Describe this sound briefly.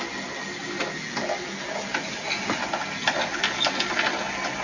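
H0e model train, a Posch C50 narrow-gauge locomotive pulling small metal coaches, running along the track.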